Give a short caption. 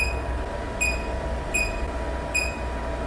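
Anycubic Kobra 3 touchscreen beeping at each tap as colour options are selected: about a dozen short, identical high beeps at uneven intervals, over a steady faint hum.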